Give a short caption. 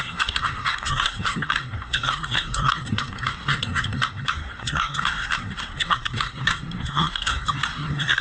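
Chewing a mouthful of food thickly coated in white sesame seeds: a steady stream of many small, dense crunchy clicks without a pause.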